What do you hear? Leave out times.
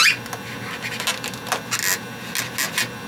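Marker drawing on an inflated white latex modelling balloon: a series of short scratchy strokes.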